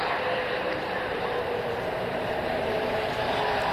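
Stock car engines droning steadily, several pitches held together.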